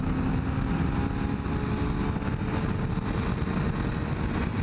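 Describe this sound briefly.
Kawasaki sport bike's engine pulling under throttle, its pitch rising slowly as the bike gains speed, under a heavy rush of wind on the microphone.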